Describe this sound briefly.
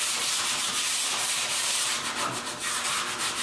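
Wet sanding a mahogany chair piece with sandpaper before its first coat of finish.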